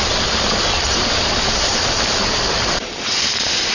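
Steady rush of flowing river water, which drops suddenly to a fainter hiss about three seconds in.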